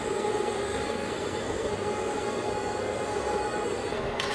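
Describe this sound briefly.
Rail-mounted transport trolley of a wood impregnation plant travelling along its rails: a steady machine whine over a low rumble.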